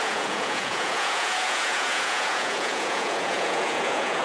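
Shockwave jet truck's jet engines running at full thrust on afterburner, a loud steady roar of jet blast.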